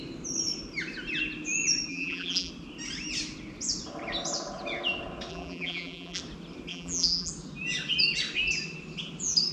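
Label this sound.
bird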